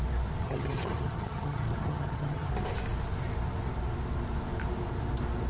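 Steady low hum with a few faint, light clicks and taps as wooden craft sticks tied with string and a plastic glue bottle are handled.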